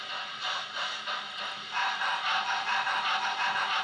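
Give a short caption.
Steam locomotive sounds from a DCC sound decoder (YouChoos J11 sound project on a Zimo MX644) playing through a small speaker in a Bachmann OO gauge J15 model: a steady rhythm of exhaust chuffs.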